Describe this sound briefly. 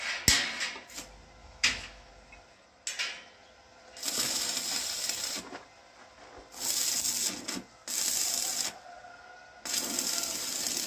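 Steel bars of an iron window grille clinking and knocking as they are set in place.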